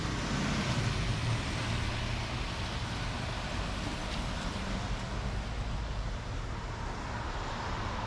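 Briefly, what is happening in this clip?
Street traffic noise.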